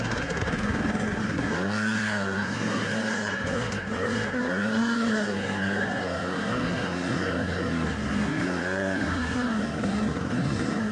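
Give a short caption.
KTM two-stroke enduro motorcycle engine revving up and down in short throttle bursts as it is ridden slowly over rough ground.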